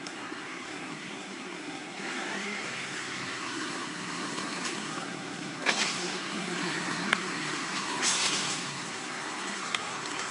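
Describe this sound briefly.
Road traffic going by, cars and motorbikes running.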